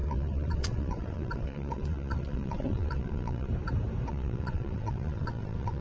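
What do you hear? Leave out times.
Proton X50's turn-signal indicator ticking steadily inside the cabin over a low engine rumble as the car steers itself out of a parallel parking space.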